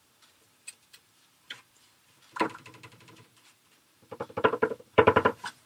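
A plastic candy mold filled with freshly poured casting mix, shaken and rattled on a wooden tabletop to level the pour and bring up trapped air bubbles: a couple of faint clicks, a short rattle about halfway, then two quicker rattling bursts near the end.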